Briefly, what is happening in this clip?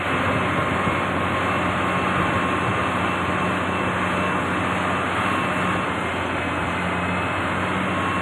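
Heavy diesel construction machinery running steadily, a constant engine drone with a hum.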